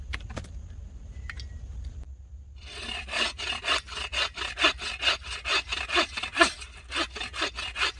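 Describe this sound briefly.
Folding bow saw cutting through a fallen log with rapid back-and-forth strokes.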